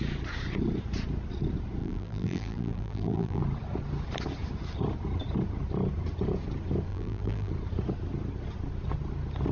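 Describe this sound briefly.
Domestic cat purring close up.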